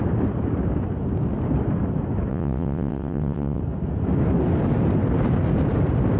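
Loud, steady jet engine rumble mixed with wind buffeting the microphone, growing louder about four seconds in.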